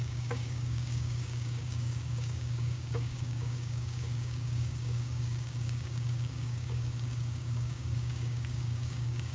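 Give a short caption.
Sliced garlic and ginger sizzling in olive oil in a non-stick frying pan, stirred with a spatula.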